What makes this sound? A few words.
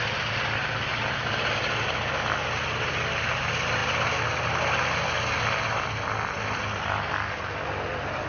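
light airplane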